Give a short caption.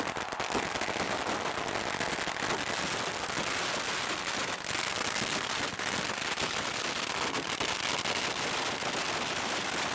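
Fireworks and firecrackers going off in a dense, continuous crackle of rapid pops with a hiss of sparks.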